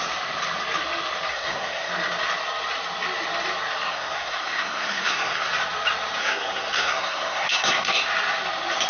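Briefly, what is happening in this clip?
Lego Duplo battery-powered toy train running on plastic track: a steady motor whir.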